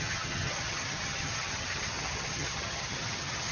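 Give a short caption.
Steady hiss of rain outdoors, with a few short low thumps on the microphone.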